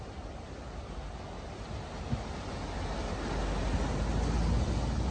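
A car wading through deep floodwater at a ford: a steady rush and splash of water pushed aside by the car, with a low rumble that grows louder over the last two seconds.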